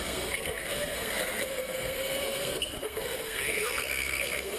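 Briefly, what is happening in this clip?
Electric go-kart's motor whine over a steady rumble, repeatedly rising in pitch as the kart accelerates out of each corner and dropping back as it slows into the next.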